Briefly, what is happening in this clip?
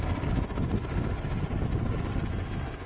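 Sikorsky S-58 helicopter flying low overhead and on past, its engine and rotor running steadily.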